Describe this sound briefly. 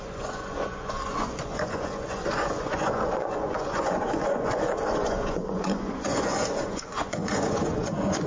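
Metal spoon scraping and crunching through thick, soft frost built up on freezer shelves.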